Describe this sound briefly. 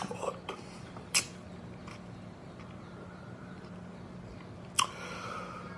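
A man's mouth and breath sounds as he holds back emotion.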